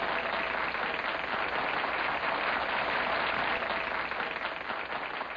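Sitcom studio audience applauding, a dense crackle of many hands clapping, fading away over the last couple of seconds.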